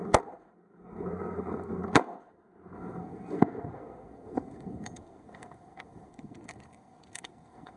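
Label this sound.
revolver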